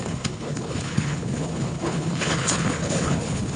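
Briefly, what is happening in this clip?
Dry, grainy red dirt crumbled by hand: clods break apart and gritty soil trickles and crackles through the fingers in repeated swells.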